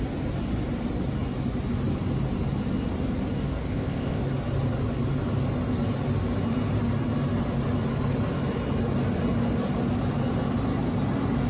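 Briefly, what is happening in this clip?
Steady idle hum of a powered-up WFL M35-G Millturn CNC turning centre, its hydraulic unit and cabinet cooling running.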